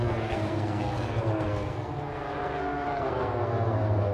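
MotoGP racing motorcycles' four-cylinder 1000 cc engines at high revs as a group of bikes goes through a corner. The pitch slides down, climbs again about halfway through, then drops once more.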